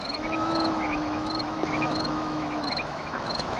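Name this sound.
cricket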